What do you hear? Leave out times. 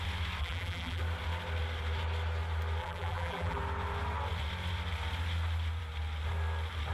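Ford Capri race car's engine heard from its own onboard camera, running hard at steady revs with wind rushing past.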